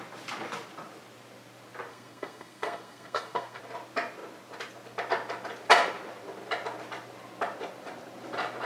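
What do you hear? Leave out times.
A dual-link DVI cable and its connector being handled, unplugged and plugged into the back of a monitor: a run of irregular small knocks, clicks and rattles.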